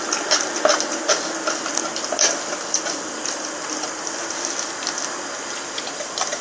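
Rottweiler gnawing a raw lamb shank: irregular wet clicks and crunches of teeth on meat and bone, with one sharp crack about two seconds in. The chewing thins out in the second half.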